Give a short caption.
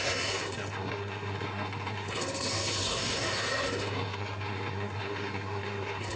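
Metal lathe running steadily with a low motor hum and gear whine while a turning tool cuts the rim and face of a small cast flywheel.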